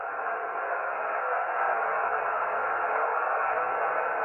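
HF transceiver's speaker giving a steady static hiss of 20-metre band noise with no station heard, the receiver open between transmissions. The hiss is thin and telephone-like, cut to a voice-width slice of sound.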